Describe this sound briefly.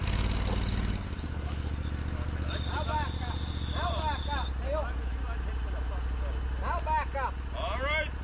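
An eight-wheeled amphibious ATV's engine running steadily at idle, a low drone throughout, just after being started.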